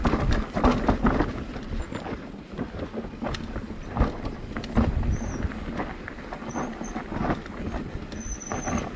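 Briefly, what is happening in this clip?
Mountain bike descending a rough downhill trail: tyres rolling over dirt and rocks, with chain and frame rattling in constant clicks and knocks and a heavy wind rumble on the helmet-camera microphone.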